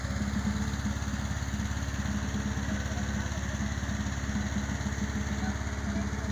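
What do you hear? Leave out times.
Petrol-engine inflator fan running steadily, blowing cold air into a hot-air balloon envelope during cold inflation.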